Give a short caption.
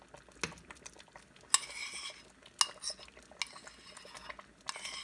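Metal spoon clinking and scraping against a bowl and a cooking pot as soft ghee is spooned into a pot of carrot pudding. Scattered single clinks.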